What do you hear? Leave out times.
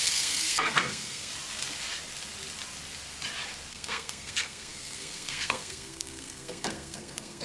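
Chopped peppers and onions sizzling in hot oil in a frying pan while a spatula stirs them, with scattered clicks and scrapes against the pan.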